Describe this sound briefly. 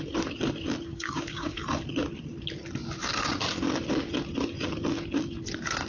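Close-miked crunching and chewing of fluffy, frosty ice, dense crackling crunches coming in bursts, played back at double speed.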